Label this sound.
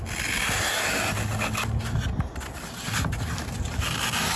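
floral foam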